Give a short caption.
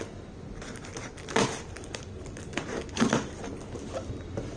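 Packaging being handled and opened by hand: crinkling and tearing, with sharp clicks and knocks at irregular intervals.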